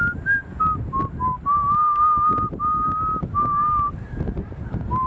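A person whistling a tune: clear single notes that step downward for about two seconds, then longer held notes, with wind rumbling on the microphone underneath.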